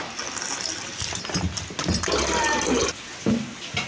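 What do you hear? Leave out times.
Wet sliced bottle gourd being handled in a steel bowl: soft, irregular wet shuffling with a few light clicks.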